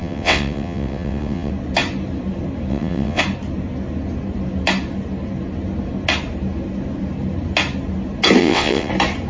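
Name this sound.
metronome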